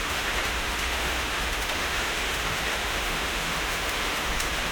berlin, sanderstraße: unter balkon - the city, the country & me: under balcony
the city, the country & me: july 17, 2012
99 facets of rain
Berlin, Germany, 5 June, 03:34